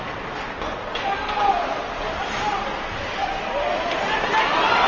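Ice hockey rink ambience during play: faint voices from the arena, a single light knock about a second in, and the general noise slowly building toward the end.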